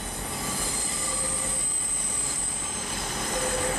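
Train wheels squealing on the rails as a train moves slowly through the station: a steady high-pitched squeal made of several held tones, growing a little louder after the first second.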